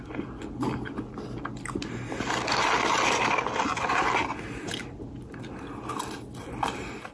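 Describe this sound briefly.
Close-up eating sounds: a person chewing and biting food, with scattered crunches and small mouth clicks.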